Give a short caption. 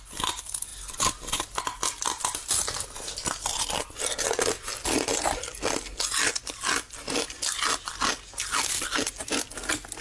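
Close-miked biting and chewing of frosty carbonated ice.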